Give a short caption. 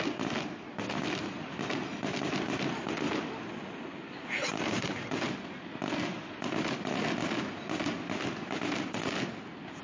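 Fireworks display: aerial shells bursting in a rapid, continuous string of bangs and crackles.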